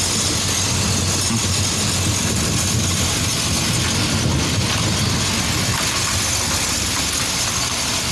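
Rolling thunder: a low rumble that slowly dies away, over a steady hiss.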